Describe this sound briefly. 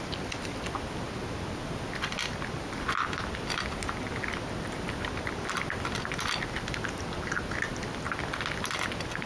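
Ragdoll cat crunching dry kibble: crisp, irregular crunches in clusters, with short pauses between mouthfuls.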